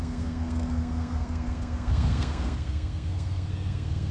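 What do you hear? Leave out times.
A motor vehicle's engine running with a steady, pitched hum.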